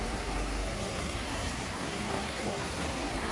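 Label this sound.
stream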